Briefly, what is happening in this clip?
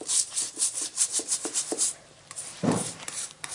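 Stiff-bristled brush scrubbing a pony's wet hoof in short, rapid strokes.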